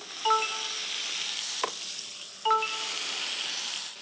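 Meat sizzling steadily on a hot electric grill plate. Two short beeps come about two seconds apart, with a single click between them.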